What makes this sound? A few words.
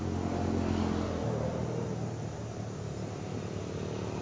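vehicle engine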